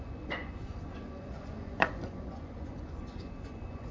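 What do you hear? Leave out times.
Steady low rumble of workshop background noise.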